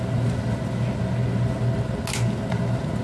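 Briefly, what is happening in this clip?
Beer bottle's crown cap prised off with an opener.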